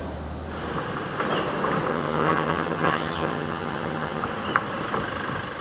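A vehicle passes close by, its low engine hum giving way about a second in to a loud metallic rattling clatter with a few brief high squeals, the sound of a vehicle crossing a steel truss bridge.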